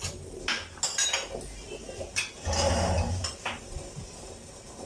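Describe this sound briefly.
Ceramic plates and a metal spoon clinking and knocking on a stone kitchen counter as they are handled and set down. There is a scattering of sharp clinks and a few dull thuds.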